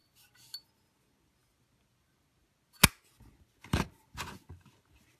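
Metal clicks and clacks from a Zippo windproof lighter being handled: faint clicks about half a second in as the chrome insert is worked back into the case, then one sharp loud clack as the hinged lid snaps shut, followed by a few softer knocks about a second later.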